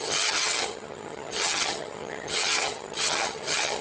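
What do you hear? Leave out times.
Bosch GSB-120-Li 12 V cordless drill driver driving a screw into a wall.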